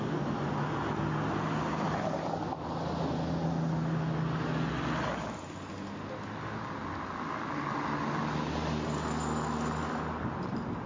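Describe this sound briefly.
Street traffic noise: vehicle engines running and passing, a steady rumble and hiss whose character shifts several times.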